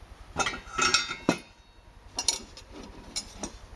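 Metal parts of a J79 afterburner torch igniter handled and set down on a plywood bench: a string of sharp clinks and knocks, the loudest about one and a half seconds in, over a steady low hum.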